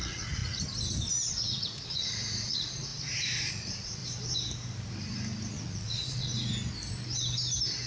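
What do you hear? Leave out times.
Small birds chirping and singing faintly, many short calls and trills throughout, over a low steady hum.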